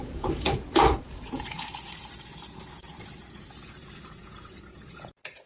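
A thin stream of water runs faintly from a tap into the plastic reservoir of a water flosser, filling it. A sharp knock comes about a second in, and the sound cuts off abruptly near the end.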